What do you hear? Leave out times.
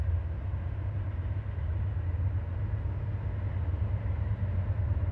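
Diesel locomotive engine rumbling in the distance, slowly growing louder as it approaches.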